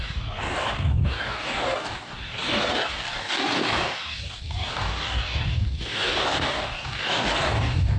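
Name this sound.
lapping waves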